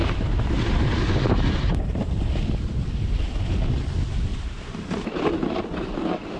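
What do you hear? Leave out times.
Wind buffeting the microphone during a snowboard run, with the board scraping and hissing over the snow.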